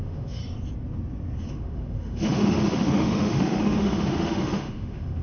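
A power tool runs in one burst of about two seconds of fast, buzzing machine noise. It starts sharply about two seconds in and stops abruptly just before the end.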